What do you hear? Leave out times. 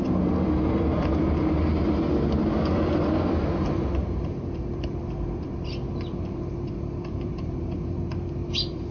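Eurasian tree sparrows giving a few short, sharp chirps.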